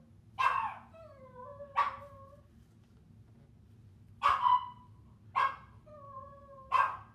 Sound effects > Animals
Dog Whining 4
This is the sound of a 10 year-old small, male Poodle/Chihuahua mix that is whining. Another dog can be heard sympathetically whining periodically.